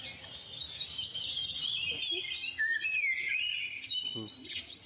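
Several small birds chirping and twittering together in quick, overlapping warbling calls, the loudest a gliding chirp about three seconds in.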